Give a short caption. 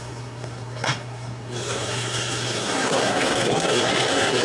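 N gauge model freight train running on the track.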